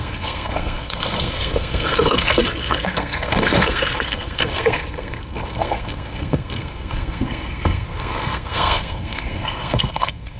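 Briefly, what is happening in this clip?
Water sloshing and splashing against the side of a kayak, with a few hollow knocks on the hull, as a caught fish is held in the water and released.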